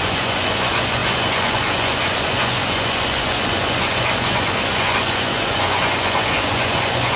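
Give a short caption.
Coloured pencil writing capital letters on sketchbook paper: faint scratching in quick clusters of short strokes, one cluster per letter or word, with brief pauses between.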